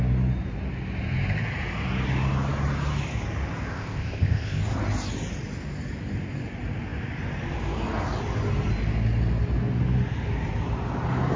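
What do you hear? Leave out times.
Road traffic.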